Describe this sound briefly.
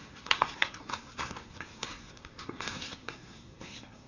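Paper envelope being torn open by hand and a folded paper letter pulled out.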